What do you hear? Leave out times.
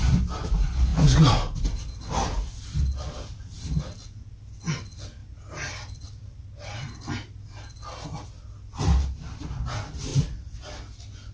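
A man panting hard after a round of mountain climbers, quick rhythmic breaths in and out.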